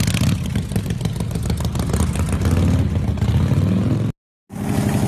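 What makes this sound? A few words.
motorcycle engine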